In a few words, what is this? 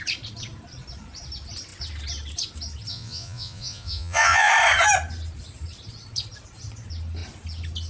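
rooster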